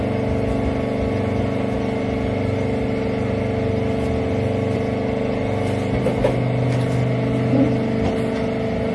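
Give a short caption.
Hydraulic rag baler's power unit running with a steady hum made of several fixed tones.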